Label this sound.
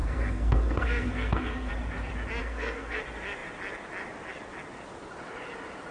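duck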